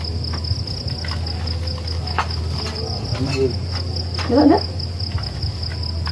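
Crickets trilling in a steady, high-pitched chorus, with light clinks of plates and utensils and a short vocal sound about four and a half seconds in.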